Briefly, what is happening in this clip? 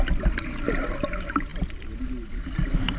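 Muffled underwater sound from a camera held under the sea.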